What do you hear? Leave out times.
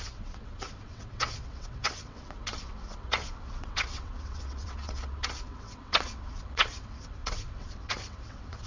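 A deck of astrology cards being shuffled by hand.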